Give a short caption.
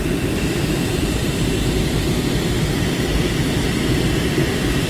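Airliner cabin noise in descent: a steady, even roar of engines and airflow heard from a window seat, heaviest in the low end, with a faint high whine.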